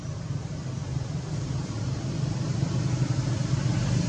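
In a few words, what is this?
motor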